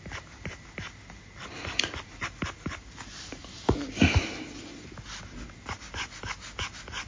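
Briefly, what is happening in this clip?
Stylus drawing on an iPad Pro's glass screen: quick ticks of the tip and short scratchy strokes, faint.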